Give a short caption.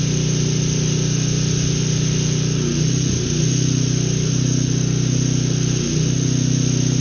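Pressure washer's engine running steadily at a constant speed.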